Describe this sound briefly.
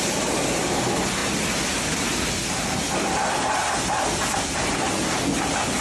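Pressure-washer wand spraying water onto a muddy dirt bike.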